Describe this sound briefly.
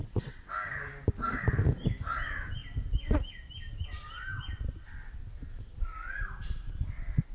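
Birds calling: a series of harsh calls.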